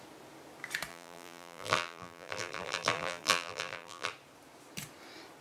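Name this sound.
pen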